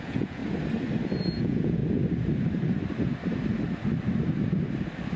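Wind buffeting the microphone: a steady low rumble that rises and falls without a break.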